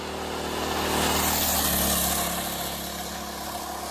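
Go-kart's small engine running at speed as the kart drives past. It grows louder as the kart approaches, drops in pitch as it passes about one and a half seconds in, then fades as the kart moves away.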